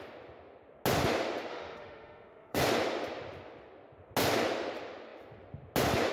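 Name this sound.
rifle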